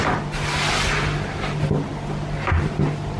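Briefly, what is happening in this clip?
Shortbread dough being kneaded by hand on a wooden tabletop: several dull knocks as the dough is pressed and pushed against the wood.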